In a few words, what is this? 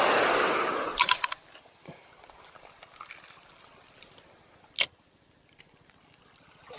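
waves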